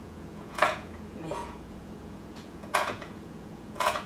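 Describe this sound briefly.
Chef's knife slicing whole almonds on a wooden cutting board.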